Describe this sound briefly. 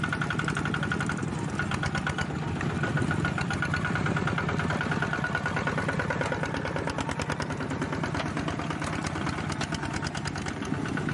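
Single-cylinder diesel engines of several two-wheel walking tractors running steadily with a fast, even chugging beat while pulling loaded trailers.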